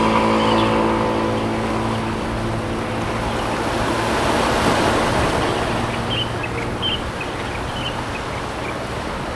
墾丁路, Hengchun Township - on the coast
On the coast, Sound of the waves, Birds sound, traffic sound
Zoom H2n MS+XY
Hengchun Township, Pingtung County, Taiwan, 23 April, ~06:00